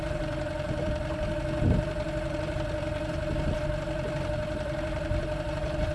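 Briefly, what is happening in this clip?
Mariner outboard motor running steadily at trolling speed, a constant hum with a low rumble.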